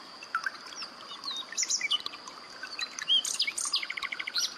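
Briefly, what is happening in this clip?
Common nightingale singing a string of varied phrases, several of them fast trills of rapidly repeated notes, over a steady high-pitched tone.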